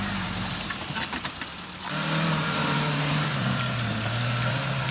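Suzuki off-road 4x4 engine running under load as it crawls over rough ground, with a few sharp ticks and knocks about a second in. After an abrupt cut, a 4x4 engine pulls steadily up a steep climb, its note holding then sagging slightly.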